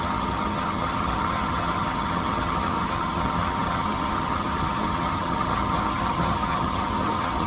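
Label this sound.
fluid exchange machine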